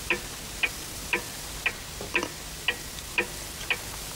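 A clock ticking steadily, about two ticks a second, with little else to be heard.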